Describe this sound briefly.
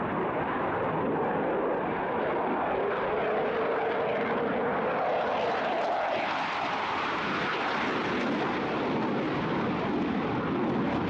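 Eurofighter Typhoon FGR4's twin EJ200 turbofans running loud through an aerobatic display, a steady jet roar.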